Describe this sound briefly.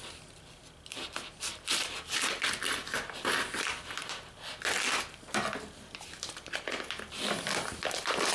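Clear vacuum-sealed plastic packaging crinkling and rustling as gloved hands pull it open around a rack of beef ribs, in irregular bouts throughout.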